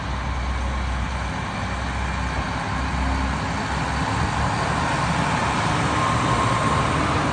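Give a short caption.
Diesel railcar engine throttling up as the train pulls away from the platform.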